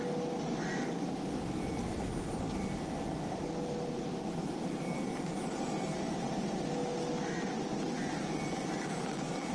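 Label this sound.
bird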